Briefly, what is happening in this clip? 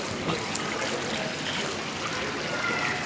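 Steady rushing background noise like running water.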